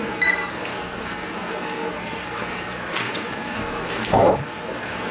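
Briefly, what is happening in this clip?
Steady trickling and splashing of water running through a home aquarium's sump.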